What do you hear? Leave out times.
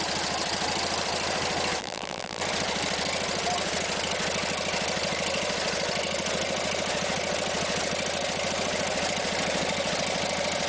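An engine running steadily at idle, with no change in speed or load.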